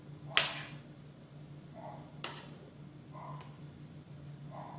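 Metal spoon clinking against the bowl and pan while thick cake batter is scooped and dropped into an aluminium tube pan: a few sharp clicks, the loudest about half a second in, with soft dull sounds of batter in between, over a faint steady hum.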